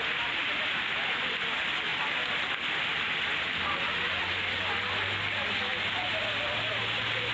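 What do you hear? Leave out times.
Fountain water falling steadily from the rims of its tiered bowls and from elephant-trunk spouts, splashing into the basin pool below in an unbroken rush.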